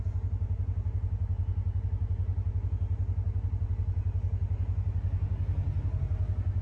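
Idling engine of a Polaris Ranger UTV, heard from inside its cab: a steady, fast low throb.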